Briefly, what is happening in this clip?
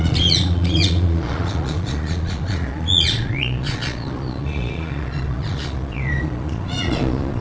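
Rose-ringed parakeet giving short, sharp chirps and squawks, with a few loud calls scattered among softer ones, over a steady low rumble.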